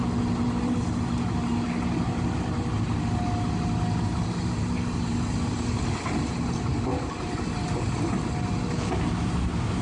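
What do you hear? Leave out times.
Hidromek HMK 230 tracked excavator's diesel engine and hydraulics working steadily under load while loading earth into a dump truck.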